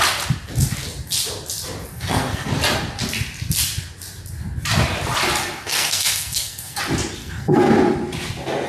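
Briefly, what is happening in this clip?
Water splashed by hand from a bucket onto a bare concrete subfloor in repeated irregular swishes, dampening it before tile mortar is spread.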